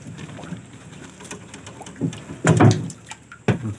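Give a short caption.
Water and small fish dripping and pattering from a wet dip net into the river through an opening in a wooden raft deck. There are three dull knocks on the wooden planks.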